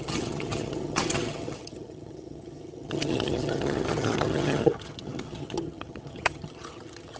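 Brush rustling and dry sticks snapping underfoot as someone moves through fir timber, with several separate sharp cracks in the second half.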